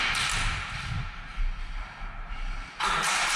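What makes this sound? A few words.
airsoft gun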